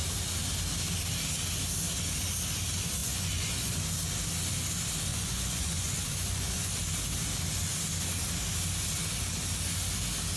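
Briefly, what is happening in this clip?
Compressed-air spray gun hissing steadily as it sprays base-coat paint, over a steady low hum.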